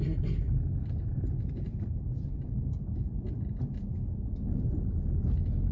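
Car driving slowly on a street of interlocking concrete pavers: a steady low rumble of engine and tyre noise.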